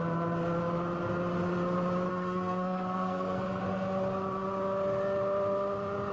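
Sydney 'wooden' Bradfield electric train's traction motors whining as it accelerates: a stack of tones rising slowly and steadily in pitch over a running rumble.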